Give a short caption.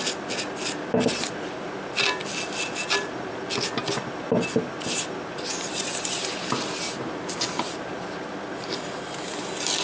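Irregular scraping and rubbing strokes as a 32 cm Audax loudspeaker's paper cone is cleaned during a foam surround replacement.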